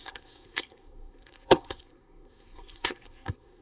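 A few sharp taps and clicks with light rustling between them: gloved hands handling trading cards on a tabletop.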